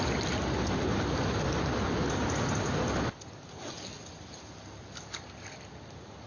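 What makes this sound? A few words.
river ambience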